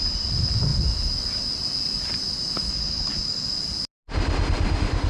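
Insects droning steadily at a high pitch over a low rumble. About four seconds in, after a cut, a motorcycle engine idles with a fast, even putter.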